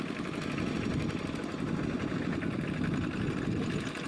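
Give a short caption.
Single-cylinder diesel engines of two-wheel walking tractors running while pulling loaded trailers.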